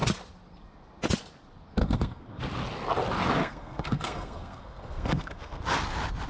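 Roofing nail gun firing nails through asphalt shingles: a series of sharp shots, several in quick succession, then more spaced out.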